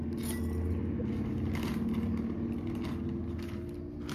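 A cat eating from a ceramic bowl, with a few sharp clinks and scrapes as a scoop adds food to the bowl, over a steady low hum.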